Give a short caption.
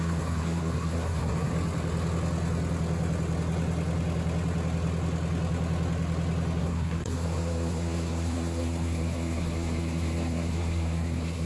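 1957 Ford 641 Workmaster tractor's four-cylinder engine idling steadily.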